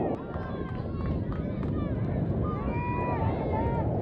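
Sideline game sound at a soccer match: a steady rumble of wind on the microphone, with indistinct shouts and calls from players and spectators. The sound jumps abruptly a moment in, where the footage is cut.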